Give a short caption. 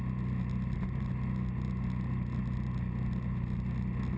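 Early-1980s Suzuki 125 motorcycle engine running under way, recorded from the bike itself.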